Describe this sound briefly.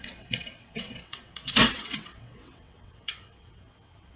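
A small screwdriver tip scratching, clicking and tapping against the plastic base of a Kato No. 6 model railroad turnout, in three runs of rapid small clicks with a few sharper taps among them.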